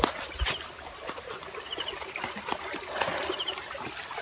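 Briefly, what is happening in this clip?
Steady high-pitched insect chorus with pulsing chirps, over light rustling and a few soft knocks, with faint voices now and then.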